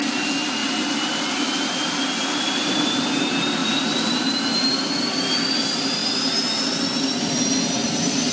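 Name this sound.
helicopter engine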